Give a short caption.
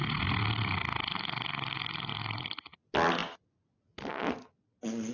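Fart noises.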